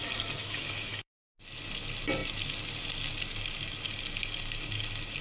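Chicken pieces frying in oil in an aluminium pot over low heat: a steady sizzle with small crackles, while a metal spatula turns the pieces and knocks sharply against the pot about two seconds in. The sound cuts out completely for a moment just over half a second in.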